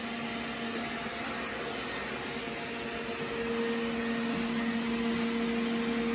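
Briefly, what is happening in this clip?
Roborock S5 robot vacuum running its spot-clean cycle.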